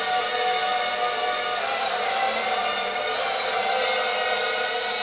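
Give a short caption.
Emax MT2204 2300KV brushless motors spinning Gemfan 5x3 three-blade props on a 250-size FPV racing quadcopter in flight: a steady many-toned whine that wavers in pitch with the throttle.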